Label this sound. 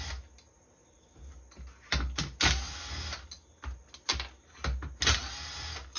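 power driver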